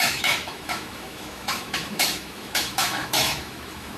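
A metal utensil clinking and scraping against a steel wok during stirring: about eight sharp, irregular clinks.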